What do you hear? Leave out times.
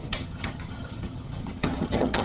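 Scattered light clicks and scrapes from a Bernese mountain dog's plastic medical cone and paws working at a dental treat on a wooden floor.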